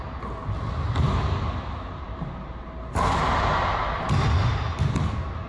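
Basketball bouncing on an indoor gym court: irregular thuds with a room echo, the loudest about three seconds in.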